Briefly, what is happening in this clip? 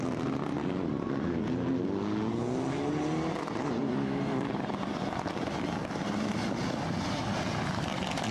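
Mitsubishi Lancer Evo IX rally car's turbocharged 2.0-litre four-cylinder engine under hard acceleration. It revs up through the gears several times, its pitch climbing and dropping back at each shift.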